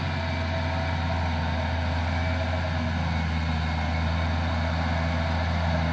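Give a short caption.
Diesel farm tractor engine running steadily with a low hum as it pulls a rotary tiller through a wet rice paddy.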